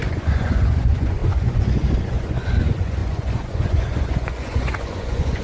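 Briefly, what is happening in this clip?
Wind buffeting a phone microphone outdoors, an uneven low rumble that rises and falls, with a few faint clicks scattered through it.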